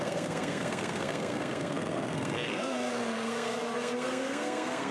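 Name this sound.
motorcycle engine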